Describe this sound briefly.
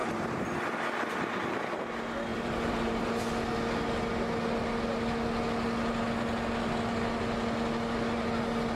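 Fire trucks' diesel engines running steadily with a constant drone.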